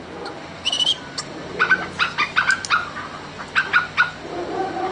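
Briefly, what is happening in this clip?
Dog whining and yipping in quick, repeated short calls, sped up so they sound high and hurried.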